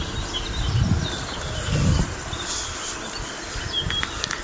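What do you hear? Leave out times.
Wind buffeting the microphone in uneven low gusts.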